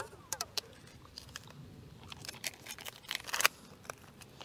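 Packing tape being pulled off the roll and pressed around a stack of soap bars, in a string of short ripping pulls, the longest and loudest about three and a half seconds in.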